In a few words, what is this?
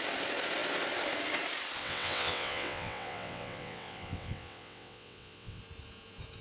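power tool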